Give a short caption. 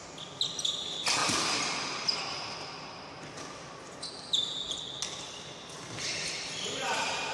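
Badminton rally in a large, echoing sports hall: many sharp racket strikes on the shuttlecock, irregularly spaced, with short high squeaks of shoes on the court mat.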